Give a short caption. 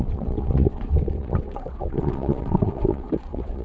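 Muffled underwater sound heard through a camera underwater: a low, uneven rumble of moving water with scattered short clicks and a few louder swells.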